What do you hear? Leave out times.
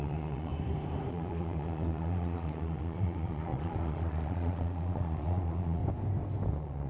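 Kawasaki Heavy Industries C151 metro train running between stations, heard from inside the car: a steady rolling rumble of the train on the track with the whine of its permanent-magnet synchronous traction motors.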